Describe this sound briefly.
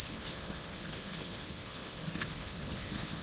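A steady, high-pitched insect chorus that runs without a break.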